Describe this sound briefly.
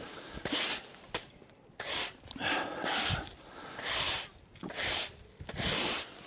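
Broom sweeping cut hedge clippings across a driveway.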